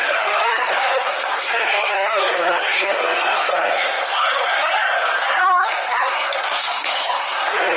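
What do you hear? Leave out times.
Basketball bouncing on a sports-hall court amid indistinct shouting from players and onlookers, echoing in the large hall, with short high squeaks now and then.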